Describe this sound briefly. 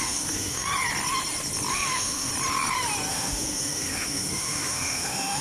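Tropical forest ambience: a steady, pulsing, high insect chorus.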